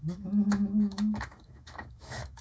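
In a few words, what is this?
model locomotive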